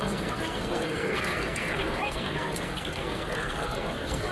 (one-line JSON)
{"title": "admiralstraße: admiralbrücke - weekend evening soundwalk Admiralsbrücke", "date": "2010-06-05 20:55:00", "description": "given nice weather, this place is pretty crowded by all sort of people hanging around until late night. famous pizza casolare is just around the corner.", "latitude": "52.50", "longitude": "13.42", "altitude": "37", "timezone": "Europe/Berlin"}